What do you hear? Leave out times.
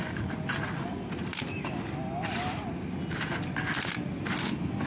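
A hand stirring and scraping dry, gritty potting mix of garden soil, river sand and manure in a plastic pot, giving irregular crackles and scrapes of grit. A steady low rumble runs underneath.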